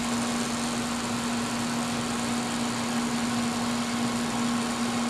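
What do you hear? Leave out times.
Kearney & Trecker horizontal milling machine running, its spindle turning a facing cutter with a steady hum.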